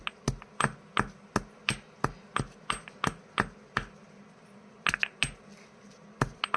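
Stone pestle pounding whole spices, black cardamom and cinnamon, in a stone mortar. Sharp knocks come about three a second, with a short pause about three and a half seconds in, then a few quicker strikes.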